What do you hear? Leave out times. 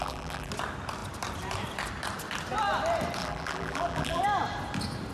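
Basketball bouncing and being dribbled on a court, repeated sharp thuds, with players shouting to each other at times.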